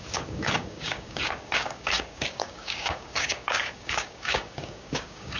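A deck of tarot cards being shuffled by hand: faint, irregular soft clicks and flicks of card against card, several a second.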